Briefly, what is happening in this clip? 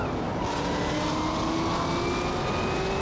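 Corvette C6 ZR1's supercharged V8 at full throttle from a roll near 60 mph, its pitch climbing through the gears under heavy wind rush as it runs up past 130 mph.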